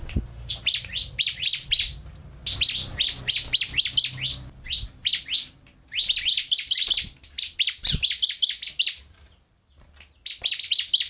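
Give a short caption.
Bar-winged prinia (ciblek) singing.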